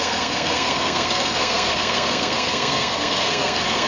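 Power generator running with a steady, even drone.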